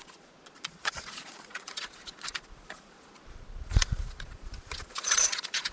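Scattered light clicks and rustling of gear being handled by hand. About halfway through, a low rumble joins in.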